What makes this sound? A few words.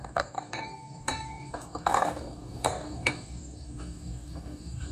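dish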